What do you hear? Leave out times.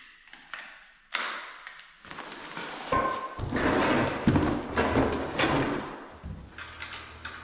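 Hand-crank ice auger being assembled and gear handled: a busy run of rustling, clicks and knocks of metal parts.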